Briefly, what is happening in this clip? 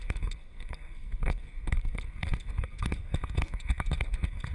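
Irregular knocks, clicks and rattles from an action camera strapped to a dog's harness, jostled with every step as the dog moves down wooden porch steps and out onto grass.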